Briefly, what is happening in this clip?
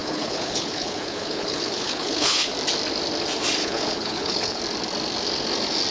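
O-scale 44-tonner model locomotive running under its own battery power, a steady whirr of its gear drive and wheels on the track with irregular sharp clicks.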